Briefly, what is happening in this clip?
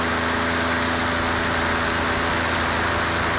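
V-6 aircraft engine on a test stand turning its propeller at full power during a run-up: a loud, steady drone.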